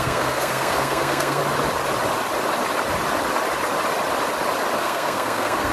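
Steady rush of a shallow creek riffle, water running over rocks as an even, unbroken noise. A faint low hum sits under it for about the first two seconds.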